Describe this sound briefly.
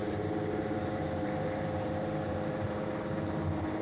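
Steady mechanical hum with several fixed tones that hold unchanged throughout, with a few light knocks and a click over it.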